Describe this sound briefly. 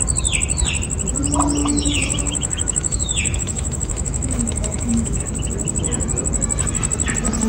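Muscovy duckling peeping.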